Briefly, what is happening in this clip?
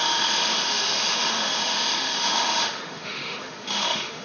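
Comeng electric suburban train approaching the platform.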